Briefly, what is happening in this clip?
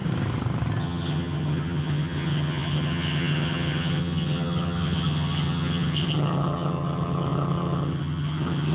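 Motorcycle engine running steadily at low road speed, heard from the rider's seat.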